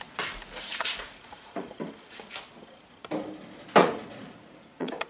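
Metal bakeware clattering as a loaf pan on a cookie sheet is set into a countertop toaster oven: a string of separate light knocks, the loudest about four seconds in.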